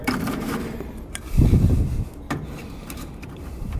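Split firewood being laid into the steel firebox of an offset smoker, onto a bed of charcoal: wood scraping and light knocks, with a duller thump a little under two seconds in.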